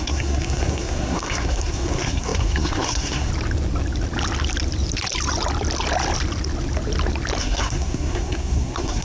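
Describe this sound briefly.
Kayak paddle strokes in calm water: irregular small splashes and drips from the paddle blade.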